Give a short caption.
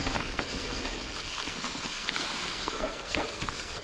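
Canyon Strive enduro mountain bike riding down a forest dirt trail, heard from a GoPro worn by the rider: steady noise of tyres rolling over dirt and leaves, with many small clicks and knocks from the bike rattling over bumps and roots, over a low rumble.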